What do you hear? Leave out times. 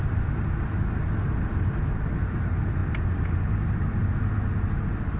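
City bus under way, heard from inside the cabin: a steady low engine and road rumble, with scattered small rattles and clicks.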